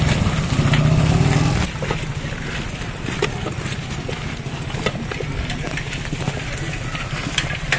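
A motorcycle engine running close by for about two seconds, cut off abruptly; then the footsteps of a group of people walking on a road, with scattered sharp clicks.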